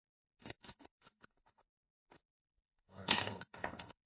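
Backgammon checkers and dice clicking on the board, a few light clicks, then a louder clatter about three seconds in as a pair of dice is rolled onto the board, with a couple more clicks as they settle.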